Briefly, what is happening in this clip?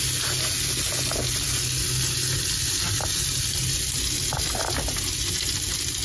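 Melted cheese on tortilla chips sizzling faintly in a running microwave oven, over the oven's low steady hum.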